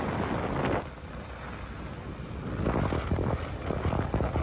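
Wind rushing over the microphone of a camera on a moving motorcycle, with road noise underneath. It drops sharply about a second in, then builds back in gusts that buffet the microphone.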